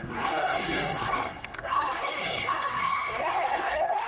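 A group of men shouting and chanting together in celebration, with a long held shout near the middle and scattered clapping.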